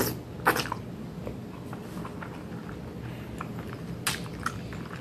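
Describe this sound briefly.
Metal fork and knife clinking and scraping against a plate while cutting and picking up pasta and meatballs in tomato sauce, with close-up chewing between the clicks.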